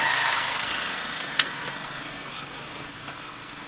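A motor running steadily at idle in the background, slowly fading, with a single click about one and a half seconds in.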